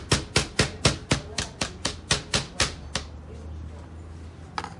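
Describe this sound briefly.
Fresh ginger being smashed on a plastic cutting board with a heavy blunt tool.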